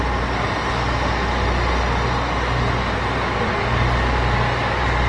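C58 steam locomotive standing at a station platform: a steady noise with a low hum underneath and a faint steady whine, without let-up.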